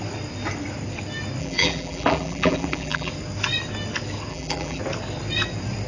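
Close-up eating sounds: wet clicks and smacks of a mouth chewing juicy watermelon, and a metal spoon tapping and scraping on a plate while scooping rice. A scatter of short, sharp clicks, the loudest a little under one and a half seconds in.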